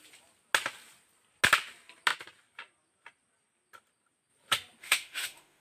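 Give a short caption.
Bamboo cracking and clattering as it is handled: a long run of irregular sharp cracks and knocks, some very loud, with rustling in between.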